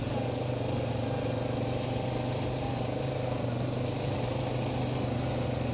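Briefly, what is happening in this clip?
Single-cylinder ATV engine running steadily while riding along a dirt trail.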